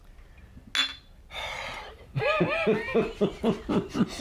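Glass bottles clink together once in a toast. Then comes a rapid run of about eight short bursts of laughter, each rising and falling in pitch.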